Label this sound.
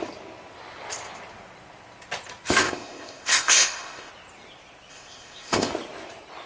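rifle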